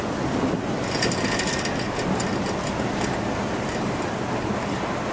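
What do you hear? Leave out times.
Wind buffeting the microphone over a steady low rumble of ships moving through sea ice, with brief crackling now and then.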